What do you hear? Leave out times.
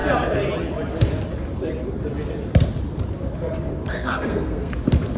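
A football being kicked during play: three sharp thuds.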